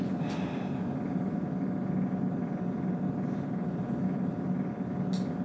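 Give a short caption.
Steady low room hum with a couple of brief soft rustles.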